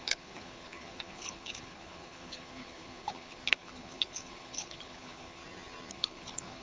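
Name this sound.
screwdriver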